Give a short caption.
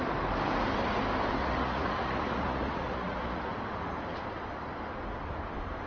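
City street traffic.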